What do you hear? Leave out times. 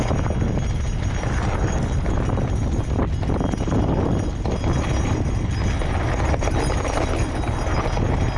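Wind buffeting the microphone while a gravel bike on wide 650b tyres rolls over loose dirt and gravel, the tyres crunching and the bike clattering over bumps.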